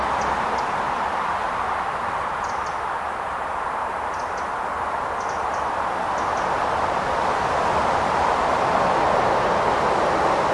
Beside the, sitting at the edge of the carpark at the Glen of the Downs nature reserve, Co. Wick - Listening to the N11
This is the sound of the N11 motorway and the birds in the trees, at the site where a road-protest was once en-camped. You can hear the traffic, the stream has dried up at this place (though it is still burbling away further down the valley). This was once a place where people gathered in 1997 live in and protect the nature reserve from a road-expansion project. Recorded with the EDIROL R09, sat at a picnic bench, listening to dog-walkers leaving in their cars, to the traffic on the main road, and the quietness of the trees themselves.